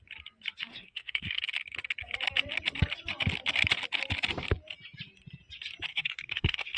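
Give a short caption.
Plastic spice packet crinkling and crackling as it is shaken and tipped, spilling spice powder into a steel bowl, in two long bouts of dense clicks.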